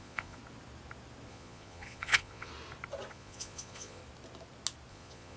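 Handling noise: scattered light clicks and taps, the loudest knock about two seconds in, over a faint steady low hum.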